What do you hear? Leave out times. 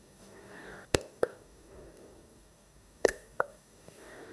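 ASMR mouth sounds: sharp 'tk tk' tongue clicks made close to the microphone, coming irregularly and often in quick pairs, with faint breathy whispering between them.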